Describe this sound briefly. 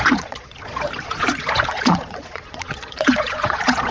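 Water and ice slush splashing and sloshing in a hole cut through lake ice as a wooden pole is worked in it, a string of irregular splashes and clicks.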